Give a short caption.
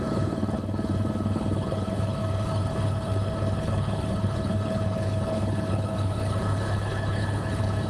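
Helicopter turbine engine and rotors heard from inside the cabin while descending to land: a steady, loud drone with a constant whine riding over it.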